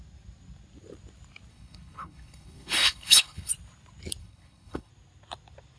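Macaques close by: scattered short clicks and brief squeaks, with a loud rustling burst and a few sharp clicks about two and a half seconds in.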